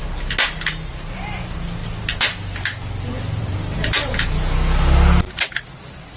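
Hand staple gun firing staples into used car-tyre rubber: about a dozen sharp snaps, often two in quick succession. Beneath them a low hum grows louder and stops abruptly about five seconds in.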